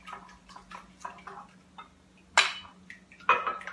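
Wire whisk ticking quickly against a glass mixing bowl while egg, sugar and bloomed yeast are whisked, then two sharp clinks of glass dishes being handled, about a second apart.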